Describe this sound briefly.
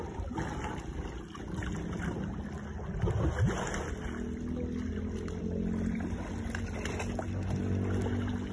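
Asian elephants wallowing in a muddy pond, water sloshing and splashing as they roll and shift.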